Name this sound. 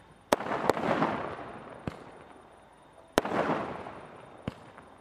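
fireworks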